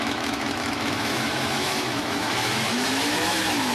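Two drag racing cars, a funny car and a gasser-style coupe, launching from the start line and accelerating hard side by side. Their engines are loud and dense throughout.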